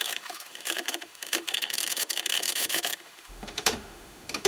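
Plastic gears of a 3D-printed clock movement rattling and rubbing in a rapid run of clicks as the setting knob is turned by hand. After a break about three and a half seconds in, the Swiss lever escapement begins ticking, with two sharp ticks near the end.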